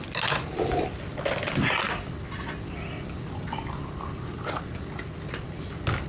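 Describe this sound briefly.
A person eating: chewing and biting.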